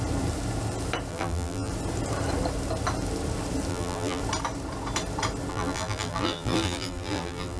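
Onion, seasoning and red pepper paste frying in olive oil in a stainless saucepan: a steady sizzle, with a run of short sharp clicks in the middle, over a low steady hum.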